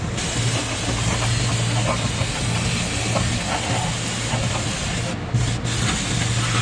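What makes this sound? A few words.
air spray gun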